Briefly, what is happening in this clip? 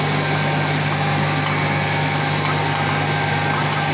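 Steel tube mill running as steel strip feeds through its forming rolls: a steady mechanical drone with a low hum and several steady whining tones over it.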